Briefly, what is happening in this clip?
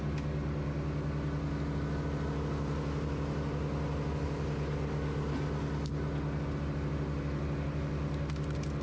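Ford-powered Bandit wood chipper running hard and steady, chewing through wood, with sharp cracks and splintering now and then as branches go through the drum.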